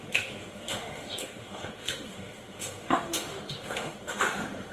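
Eating by hand at a table: irregular soft clicks and smacks of chewing, and fingers working rice against plates, a few each second with a couple of louder ones about three seconds in.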